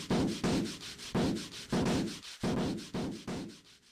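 Rhythmic scraping strokes, about two a second, each starting sharply and dying away, fading toward the end.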